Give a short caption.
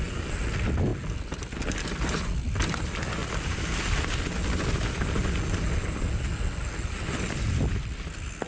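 Mountain bike being ridden on a dirt forest trail, heard through an onboard GoPro: a steady rush of tyre and wind noise with frequent rattles and knocks from the bike over bumps.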